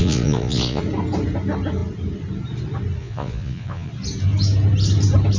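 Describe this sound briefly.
Chickens clucking and small birds chirping.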